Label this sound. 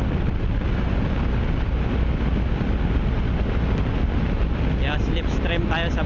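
wind noise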